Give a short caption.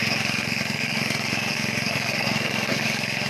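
A small engine running steadily at idle with a fast, even pulse.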